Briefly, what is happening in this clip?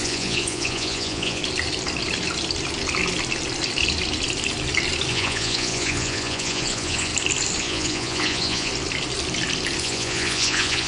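Small whole fish frying in oil in a pan: a steady sizzle with scattered small crackles and pops.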